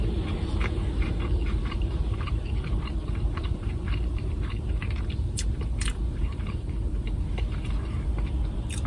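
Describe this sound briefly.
Close-up chewing and biting of a jalapeño popper chicken sandwich: wet mouth noises with many small irregular clicks and crunches, over a steady low rumble.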